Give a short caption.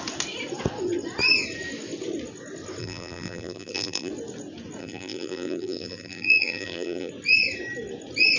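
Domestic pigeons cooing steadily while they feed.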